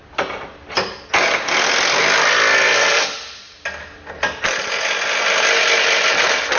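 Cordless impact driver with a 15 mm socket tightening base plate bolts into handle nuts behind a car's frame. It runs in two long bursts: the first from about a second in, lasting about two seconds, and the second from just past the middle, running on past the end. A few short clicks come before each burst.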